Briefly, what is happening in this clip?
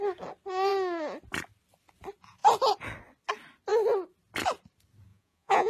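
A baby laughing in short bursts of giggles.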